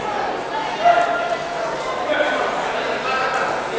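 Indistinct voices of coaches and spectators echoing through a large sports hall, with a brief louder call about a second in.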